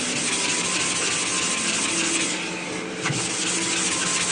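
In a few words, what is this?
whetstone lapping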